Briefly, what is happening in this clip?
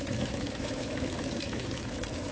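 Hand-turned stone quern grinding grain: a steady gritty scraping of the upper millstone turning on the lower one.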